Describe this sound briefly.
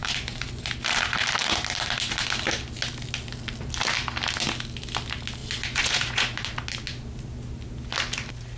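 Plastic piping bag crinkling and crackling in the hand as it is squeezed to pipe out thick slime.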